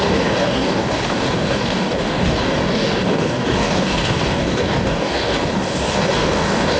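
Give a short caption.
Freight train cars, mostly covered hoppers, rolling past at close range. Steel wheels run on the rail with a steady, loud rumble and an occasional click-clack over rail joints.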